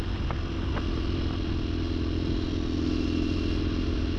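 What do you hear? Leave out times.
Hawk 250 dual-sport motorcycle's single-cylinder four-stroke engine running under way, with a steady engine note.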